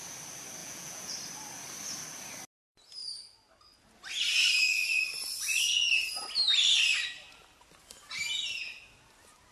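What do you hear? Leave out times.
Young macaque screaming.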